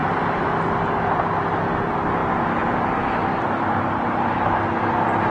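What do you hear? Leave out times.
Steady highway traffic noise from semi trucks and cars.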